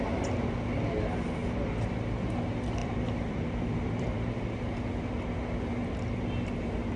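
A steady mechanical hum, with a few faint scattered clicks and squishes of food being picked up by hand and chewed.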